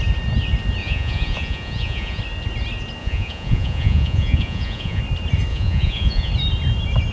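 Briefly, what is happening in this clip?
Several small birds chirping and twittering in quick, overlapping calls over an uneven low rumble of wind on the microphone.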